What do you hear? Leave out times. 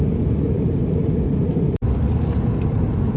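Steady low rumble of an Airbus A320's engines and rushing air, heard inside the cabin in flight.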